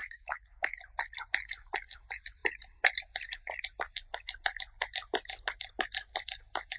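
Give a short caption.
Cat licking and chewing soft chicken breast puree, close-miked.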